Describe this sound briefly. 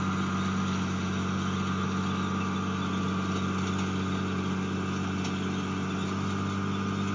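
Case IH 8950 tractor's six-cylinder diesel engine running steadily under load while pulling a field cultivator, with a steady whine above the engine note. The sound eases slightly as the tractor moves away.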